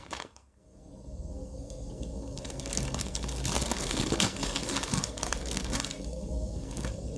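Hands crinkling and tearing open the plastic wrapper of a Nongshim Shin Ramyun instant noodle packet: a dense crackle of crumpling plastic from about two and a half to five and a half seconds in, after a few light clicks at the start. A low steady rumble runs underneath.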